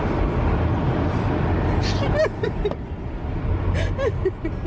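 Steady road and engine rumble inside a moving car's cabin. A woman's laughter breaks in about two seconds in and again about four seconds in.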